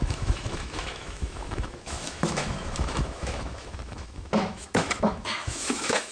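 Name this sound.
wheelchair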